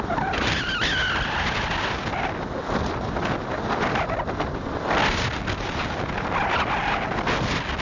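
Wind buffeting the microphone with a low rumble, over road traffic passing; a brief wavering whine rises and falls about half a second in and again around the middle.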